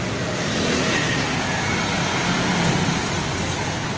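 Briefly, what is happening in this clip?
Busy road traffic, with buses and a jeepney running and passing close by in a steady engine rumble.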